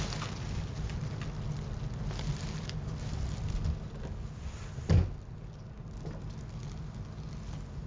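Black plastic bin bag rustling as it is handled, over a steady low hum, with one sharp thud a little past halfway.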